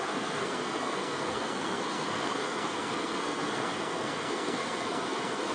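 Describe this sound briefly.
Spring-fed stream water rushing and splashing over rocks in a steady rush.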